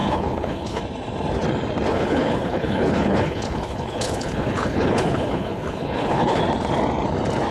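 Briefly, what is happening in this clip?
Butane torch on a portable gas canister running, its flame blowing into dry oak firewood to light a campfire: a steady, low rushing noise that swells and dips, with scattered small clicks.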